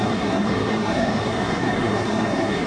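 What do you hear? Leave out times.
Cabin noise of an Airbus A330-200 climbing, heard beside its wing-mounted turbofan engine.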